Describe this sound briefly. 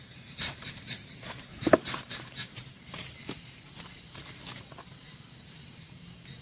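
Hand pruning shears snipping through a weeping fig root.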